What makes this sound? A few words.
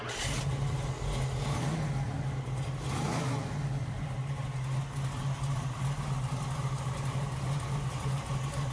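car engine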